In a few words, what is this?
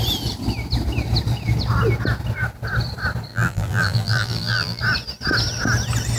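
birds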